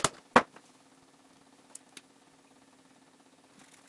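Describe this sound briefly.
Sharp plastic clicks and taps as Stampin' Write dual-tip markers are uncapped and handled beside a plastic ink pad case.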